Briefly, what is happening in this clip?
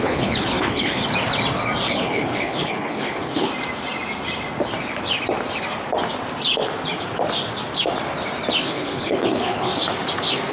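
Small birds chirping steadily with many short high chirps.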